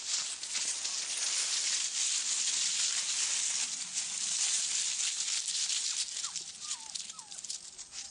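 Norrbottenspets puppies scampering over dry fallen leaves, the leaf litter rustling and crackling under their paws. The rustling is busiest in the first half and thins out later, with a few short high chirps in the middle.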